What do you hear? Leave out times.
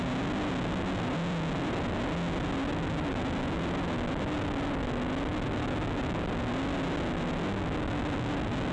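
Motors and propellers of an XK X250-A Alien quadcopter, heard loud through its own onboard camera, running steadily in flight with a slightly wavering pitch.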